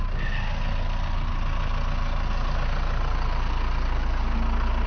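Farm loader's diesel engine running at a steady idle, a constant low drone.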